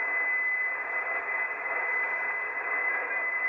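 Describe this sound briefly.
Icom IC-751 HF receiver on sideband tuned to 6516 kHz, giving steady static hiss with a steady high heterodyne whistle.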